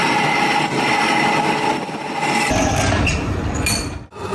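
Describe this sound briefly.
Pillar drill running, its bit cutting holes in the hub flange of a metal tractor brake drum with a steady scraping grind.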